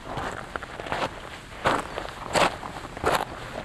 Sound effects > Human sounds and actions
Footsteps - PebbleBeach - Tottori Japan - Binaural
Me walking on an pebble beach in Tottori, Japan.
beach, field-recording, binaural, walk, japan